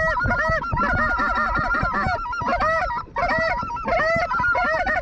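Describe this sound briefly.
A large flock of snow geese calling, many high honks overlapping in a constant clamour.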